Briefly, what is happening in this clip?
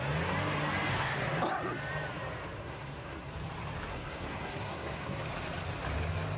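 Jeep Wrangler TJ's engine revving in repeated surges, pitch climbing and dropping as it drives through mud.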